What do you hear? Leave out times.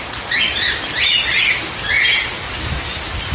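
Steady rain falling.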